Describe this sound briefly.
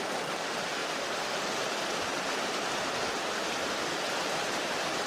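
Fast-flowing mountain river rushing over rocks, a loud, steady roar of water.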